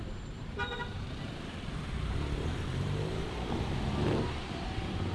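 A red tuk-tuk's engine runs as it passes close by and drives on, with a steady low rumble of traffic. A short vehicle horn toot sounds about half a second in.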